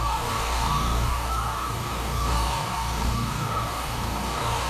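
Oreck Orbiter orbital floor machine running, its red cleaning pad buffing a hardwood floor: a steady electric motor hum with a thin high whine.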